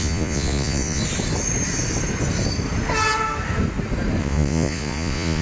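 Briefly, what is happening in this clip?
Passenger train running, heard from on board through an open window: a steady rumble of wheels on the rails, with high-pitched wheel squeals that come and go.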